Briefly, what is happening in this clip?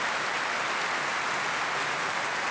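Large concert audience applauding.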